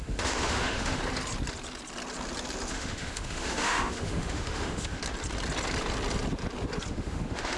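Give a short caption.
Wind buffeting the microphone of a rider-mounted camera and mountain-bike tyres rolling fast over a dirt trail during a downhill descent.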